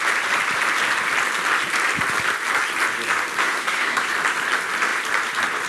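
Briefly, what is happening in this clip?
Audience applauding.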